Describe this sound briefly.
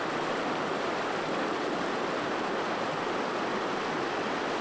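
Open river water rushing over rocks in a rapid.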